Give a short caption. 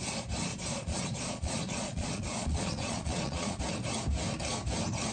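Edge Pro Apex 80-grit diamond matrix stone, kept wet, being stroked quickly back and forth along a chef's knife blade to thin it behind the edge.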